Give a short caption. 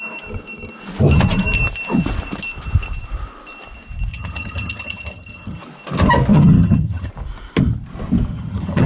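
Walking through dry grass and field stubble.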